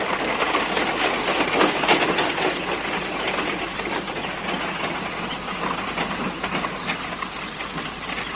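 Horse-drawn carriage pulling away: a continuous rattle and clatter of wheels and hooves that fades steadily as it moves off.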